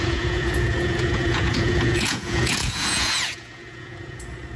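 Milwaukee cordless power tool spinning out a sway-bar bolt with a steady whine. Then a few sharp metal clanks just past halfway as the loose bolt drops and bounces on the concrete floor, the last clank ringing briefly.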